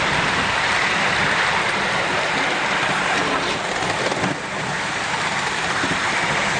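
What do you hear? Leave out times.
A 5-inch gauge live-steam model of a Great Western Railway Hall class locomotive running with riders aboard: the steady running noise of its steam exhaust and wheels on the track.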